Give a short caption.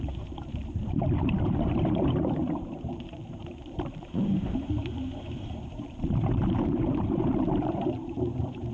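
Scuba diver's regulator heard underwater.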